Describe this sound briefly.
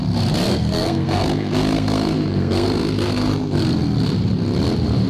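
Motorcycle engines running and being revved close by.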